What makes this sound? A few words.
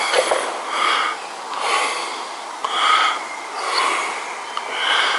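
breathing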